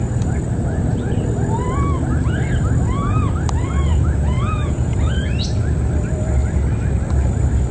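Short chirping animal calls, several a second, each rising and falling in pitch, over a steady low wind rumble.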